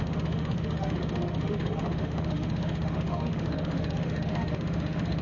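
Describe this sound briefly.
Steady low drone of a running motor engine, with a man talking over it.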